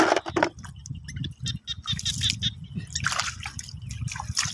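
Hands sloshing and splashing in shallow muddy water as eggs are dipped and rinsed, with irregular splashes, the strongest right at the start and others at about two, three and four and a half seconds.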